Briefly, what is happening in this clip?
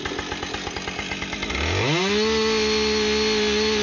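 Two-stroke chainsaw idling.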